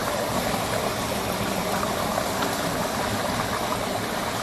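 Stream water flowing, a steady rush.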